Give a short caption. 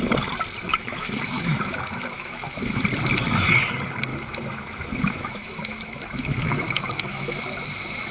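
Scuba diver breathing through a regulator.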